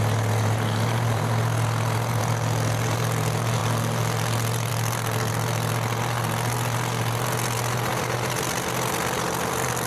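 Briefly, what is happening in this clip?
Supercharged V8 of an outlaw Mustang drag car idling with a steady low rumble.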